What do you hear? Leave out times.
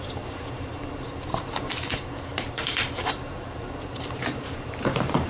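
Plastic water bottle being handled after a drink: scattered crinkles and sharp clicks.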